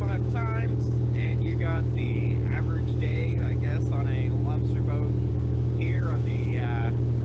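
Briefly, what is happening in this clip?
Lobster boat's diesel engine running steadily under way, a loud constant drone with a strong low hum.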